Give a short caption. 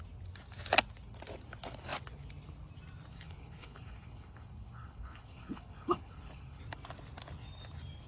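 Scattered clicks and crinkles of a plastic soda bottle and tape as the tape is peeled off and the bottle is cut open with scissors.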